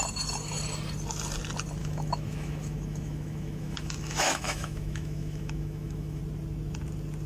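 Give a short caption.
Hen's eggs being picked up from wood-shaving litter and set down on a ceramic plate: scattered light clinks of eggshell on china and crunching rustles of the shavings, over a low steady hum.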